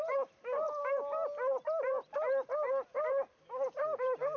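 Beagles baying on a rabbit's trail: quick, repeated barks from several hounds overlapping at different pitches.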